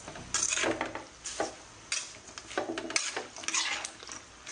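Metal spoon stirring shredded cabbage and diced carrots in an aluminium kadai, a run of scraping strokes against the pan.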